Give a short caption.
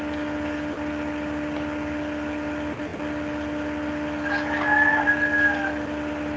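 Steady electrical hum on the recording.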